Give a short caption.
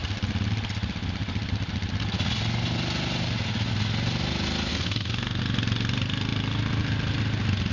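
ATV engines revving up and down as a stuck quad spins its wheels in mud and water, with the hiss and splash of churned mud and spray.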